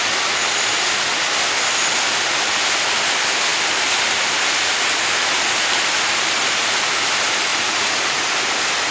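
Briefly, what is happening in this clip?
Steady rushing and splashing of a small waterfall spilling over rocks into a pool of water.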